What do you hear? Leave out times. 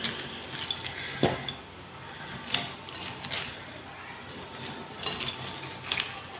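Cauliflower florets being set down one by one into a nonstick frying pan holding a little water, making light scattered knocks against the pan.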